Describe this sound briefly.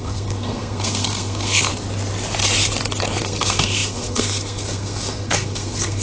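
Tarot cards being handled: papery rustling and sliding of card stock as cards are gathered up and another is drawn and set down, with a few light taps and clicks.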